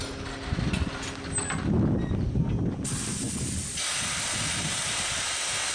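N&W 475, a 4-8-0 steam locomotive, rumbling slowly at first; about two and a half seconds in, a loud steady hiss of escaping steam starts abruptly and holds until it cuts off suddenly.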